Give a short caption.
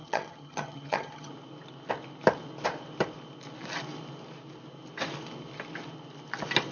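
A plastic rice paddle tapping and scraping against a rice cooker's non-stick inner pot as a whole cooked tomato is mashed and stirred into the rice and vegetables: irregular soft clicks and knocks.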